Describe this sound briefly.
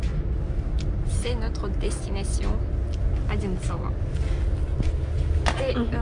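Steady low rumble of an electric commuter train running, heard inside the passenger carriage, with quiet voices over it.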